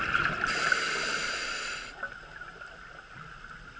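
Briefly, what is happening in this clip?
Scuba regulator breathing heard underwater.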